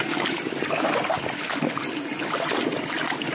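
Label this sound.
stream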